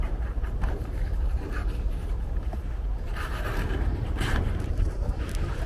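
Footsteps of a walker on a village lane over a steady low rumble, with a brief rustling scrape about three seconds in.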